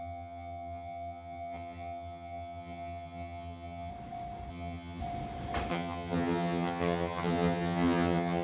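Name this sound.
crossing bell, train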